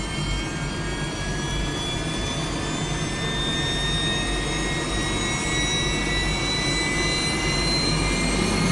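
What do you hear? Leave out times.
Jet engine spooling up: a whine of several tones climbing slowly in pitch over a low rumble, growing louder.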